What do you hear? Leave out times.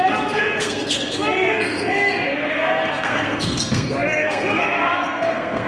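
A basketball dribbled and bouncing on a hardwood court, with players' and bench voices calling out, all echoing in a large gym.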